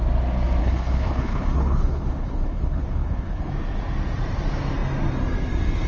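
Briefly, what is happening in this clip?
Steady low rumble of vehicle noise.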